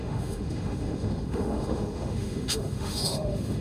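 Shop ambience: a steady low rumble with indistinct voices in the background, and one sharp click a little under three seconds in.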